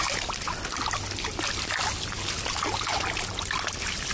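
Mullet trapped in a net flapping and splashing in shallow water, with water trickling, as the net is gathered in. The splashes come irregularly, with one sharper splash about two seconds in.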